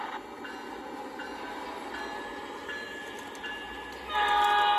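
O gauge model diesel locomotive's onboard sound system playing engine running sounds, then about four seconds in a loud, steady horn blast starts and holds.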